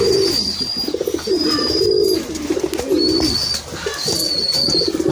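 A flock of domestic pigeons cooing, with low warbling coos overlapping one after another. A thin, steady high whistle comes and goes about four times.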